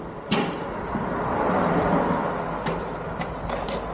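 Boot footsteps approaching on asphalt, then a few sharp knocks near the end as the camera is handled, over a steady vehicle rumble.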